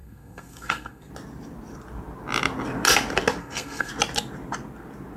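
A small cardboard perfume box being handled and opened by hand: a scatter of short clicks and paper scrapes from its flaps, the sharpest just after two and a half seconds in.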